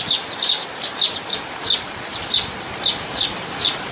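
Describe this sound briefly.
Baya weaver chirping.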